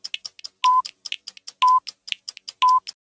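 Countdown leader beeps: four short, steady 1 kHz tones, one each second. Short faint clicks and blips fall between the beeps.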